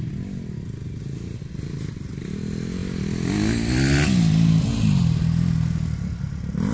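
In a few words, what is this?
dirt bike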